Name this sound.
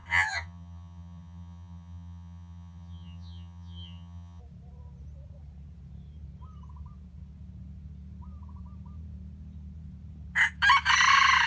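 rooster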